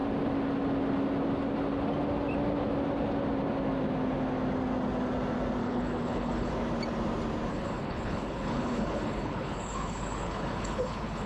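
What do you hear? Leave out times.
Semi-truck's diesel engine running at low speed while the rig is manoeuvred toward a loading dock.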